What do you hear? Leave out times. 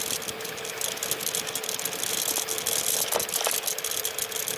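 Xplorer Ambassador electric scooter riding along a street.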